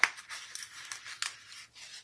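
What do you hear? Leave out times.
Paper sticker sheets being handled on a desk.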